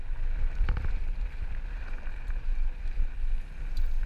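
Mountain bike running fast down a dirt singletrack: heavy wind rumble on the microphone over tyre noise and rattling from the bike, with a sharp knock about a second in.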